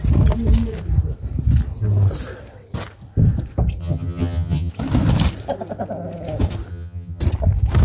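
A metal latch rattling and a wooden gate being opened, then footsteps and farmyard poultry calling, with a short run of calls about four and a half to five and a half seconds in.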